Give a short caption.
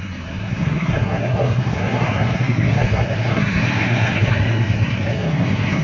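Street traffic noise: a steady low engine rumble from vehicles close by, with faint voices in the background.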